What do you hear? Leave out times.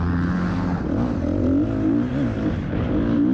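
KTM 250 SX-F four-stroke motocross bike at race pace, heard from the rider's helmet: the single-cylinder engine revs up and falls back again and again as the throttle is opened and shut through the gears, over a steady rush of wind on the microphone.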